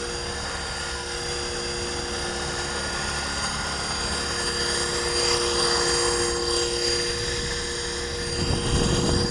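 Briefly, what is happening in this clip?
Blade 330X electric RC helicopter's motor and rotors whining steadily in flight.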